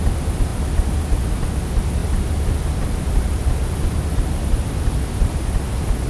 Soundscapes > Nature
2025 09 07 20h40 Gergueil in combe de poisot - Vorest valley ambience
Subject : Ambience recording of the forest. Inside a "combe" (bottom of valley) forest. Microphone was under a bolder/rock with a tree ontop a few meters from the path. Date YMD : 2025 September 08, 05h00 Location : Gergueil 21410 Bourgogne-Franche-Comté Côte-d'Or France. Hardware : Zoom H2n XY mode. Small rig magic arm. Weather : Rain. Processing : Trimmed and normalised in Audacity. Zoom was set at 6gain, added a little in post. Notes : Nothing of significance, I don't hear many animals sadly. There is a thunderstorm and heavy rain in the recording.
21410, ambiance, ambience, combe, Cote-dor, country-side, downpour, field-recording, forest, France, Gergueil, H2n, nature, night, rain, rural, Tascam, valley, XY, Zoom